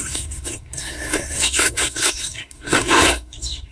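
A knife slicing and fingers pulling at a jalapeño on a wooden cutting board: several short, faint crackles and scrapes.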